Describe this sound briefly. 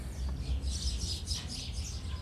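A cat eating from a foil food tray: irregular small clicks and smacks of chewing and licking.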